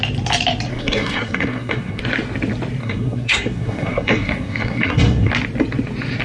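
Mouth sounds from a mouthful of seven Warheads extreme sour hard candies: faint, irregular clicks of the candies knocking against teeth, with wet sucking.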